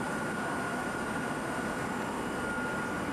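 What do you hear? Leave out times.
Hakone Tozan Railway electric railcar standing at the platform with its onboard equipment running: a steady hum with a constant high-pitched whine over it.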